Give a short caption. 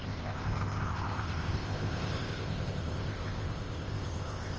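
Cars rolling slowly past one after another, a steady low engine and tyre rumble with faint voices in the background.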